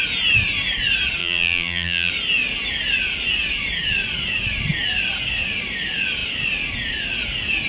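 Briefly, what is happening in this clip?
Building fire alarm sounder of a department store's fire alarm system, still sounding after a fire inside.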